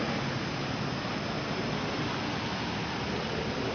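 Heavy rain falling in a steady hiss, with traffic running on the wet road beneath it.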